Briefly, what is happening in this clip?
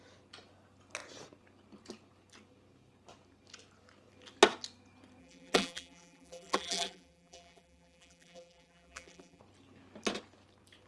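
A metal spoon clinking and scraping against a brass plate and bowl while eating rice and dal, in irregular sharp clicks with a couple of longer scrapes, and chewing between spoonfuls.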